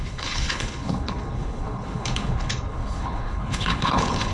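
Light clicks and knocks of hand tools being handled, with one sharper click about four seconds in.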